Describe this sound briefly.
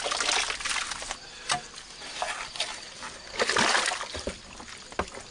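Muddy groundwater sloshing and splashing in a flooded dig hole as hands, boots and a shovel work through it, with several sharp knocks in between.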